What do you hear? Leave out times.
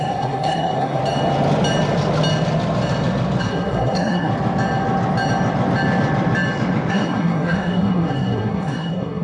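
Caltrain diesel switcher locomotive passing close by at low speed, its engine running with the wheels clicking over rail joints in a steady rhythm.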